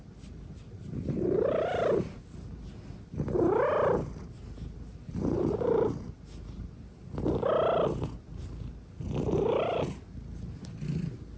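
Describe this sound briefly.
Silver Bengal cat purring while being stroked.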